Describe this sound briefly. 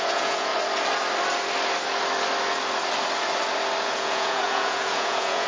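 Steady running noise of a belt weighing and sorting line for chicken meat: conveyor belts and drives running with an even hum and a couple of held tones, with faint clicks now and then.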